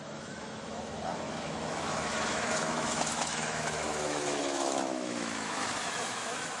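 Boeing Stearman biplane's radial engine and propeller growing louder as the aircraft flies low overhead. The pitch drops about three and a half to four and a half seconds in as it passes, and the sound fades as it climbs away.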